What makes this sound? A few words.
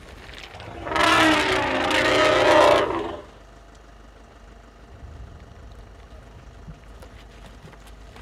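elephant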